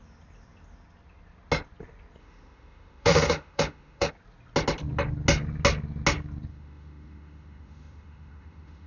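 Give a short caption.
Schecter Diamond Series 004 electric bass, played quietly.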